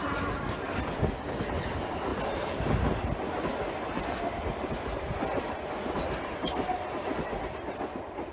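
Wooden passenger carriages of the Sóller narrow-gauge electric railway rolling past close by: a steady rumble of wheels on track, with clicks over rail joints and a heavier rumble about two and a half seconds in.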